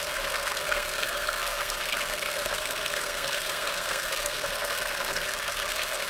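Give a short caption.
Steady rain falling, an even hiss picked up by a trail camera's microphone.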